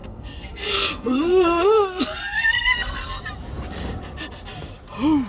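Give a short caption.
Wordless vocal exclamations from the people in the car.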